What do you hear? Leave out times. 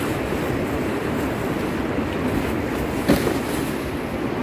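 Fast-flowing river rushing steadily over rocks.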